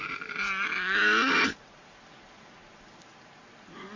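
Young Tasmanian devil growling, a harsh, wavering call lasting about the first second and a half.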